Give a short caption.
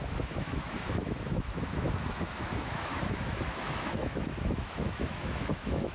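Ocean surf breaking and washing on a beach and around coastal rocks, with wind buffeting the microphone in gusts.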